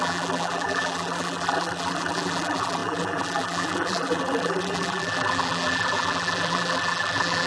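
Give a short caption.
Tormach 770MX CNC mill's spindle running with an end mill roughing an aluminum workpiece on a rotary fourth axis, flood coolant spraying over it. A steady high whine sits over a constant hiss and low hum.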